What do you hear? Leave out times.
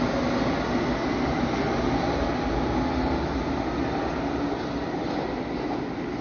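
Berlin U-Bahn train pulling out of an underground station: electric motors whining up in pitch over the rumble of wheels on rails, the sound slowly fading as the train runs into the tunnel.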